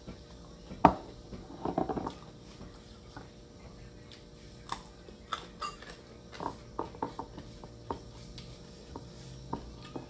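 Light clinks and taps of metal spoons against ceramic bowls at the table, scattered through the middle of the stretch, with one sharp knock about a second in.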